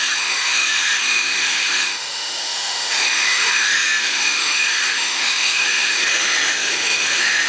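High-speed rotary tool with a cone-shaped abrasive point grinding the edge of a 1911 pistol's ejection port to flare it, a steady motor whine that wavers in pitch as the bit bears on the slide. It eases off briefly about two seconds in.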